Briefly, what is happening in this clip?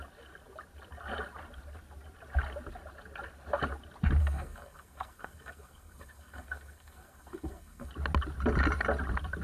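Water rushing and splashing along the bow of a small wooden sailing dinghy moving at speed, over a steady low rumble of wind on the microphone.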